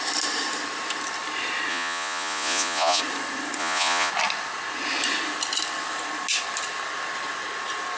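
Clicks and taps of a small diecast toy car being handled and set down on a plastic display turntable, the sharpest about 3, 4 and 6.3 seconds in. A faint steady hum from the turntable's motor runs underneath.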